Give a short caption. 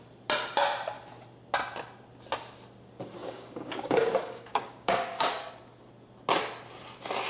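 Clear plastic food-storage containers, with their lids and grid inserts, clattering and knocking as they are set down, pulled apart and fitted together on a hard countertop.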